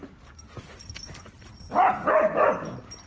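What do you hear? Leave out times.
Lurcher-type dogs play-fighting over a pumpkin.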